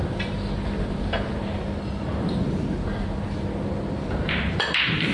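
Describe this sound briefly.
An English eight-ball pool break-off, heard against low venue hum.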